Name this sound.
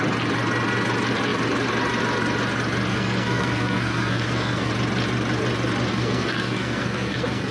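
siren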